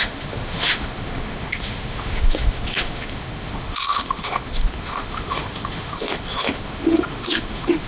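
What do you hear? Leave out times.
Close-up eating sounds: people chewing and biting crisp fried food, with irregular crunches and mouth clicks, and a few sharper, louder bites now and then.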